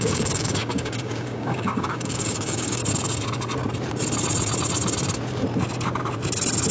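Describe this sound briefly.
Felt-tip magic colour pen rubbing back and forth on a paper colouring page.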